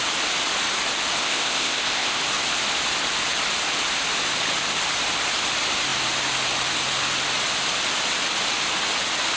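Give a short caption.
Small waterfall spilling over boulders into a rocky stream: a steady, even rush of splashing water.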